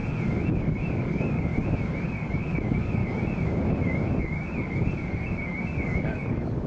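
Wind buffeting the microphone over a low rumble aboard a moving ferry. Above it a high warbling tone wavers up and down about two and a half times a second, then stops about six seconds in.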